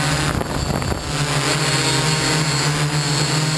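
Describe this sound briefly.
Multirotor drone's electric motors and propellers running steadily in flight: a loud, even hum heard from the camera on board, with one brief dip late on.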